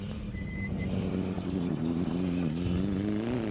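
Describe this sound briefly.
Mitsubishi Lancer Evolution rally cars' turbocharged four-cylinder engines revving hard and falling back at each gear change as the cars pass one after another.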